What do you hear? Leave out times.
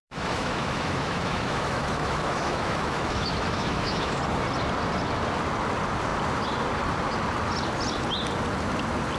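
Steady outdoor noise of flowing floodwater and wind, in three takes split by two brief drops to silence.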